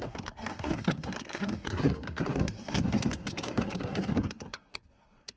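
Recycling being rummaged through by hand: plastic bottles and aluminium cans clattering and crinkling against each other in a plastic bin, with many sharp clicks. It stops about three-quarters of the way in, leaving a few separate clicks.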